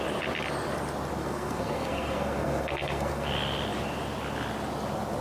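Small birds calling over a steady low background rumble. There are a few short high chirps, and three brief rattling trills: about half a second in, near the middle and near the end.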